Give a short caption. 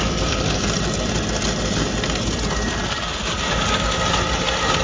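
Tractor engine running steadily while driving a tractor-mounted garlic and onion stalk cutter through the garlic rows.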